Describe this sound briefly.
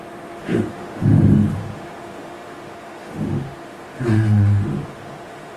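Mostly steady low room hum in a hall, broken by a few short spoken words and hesitations from a man.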